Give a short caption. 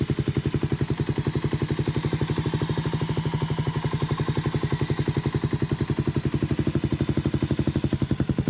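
Kawasaki KLR 250 single-cylinder four-stroke engine through an aftermarket Cobra exhaust.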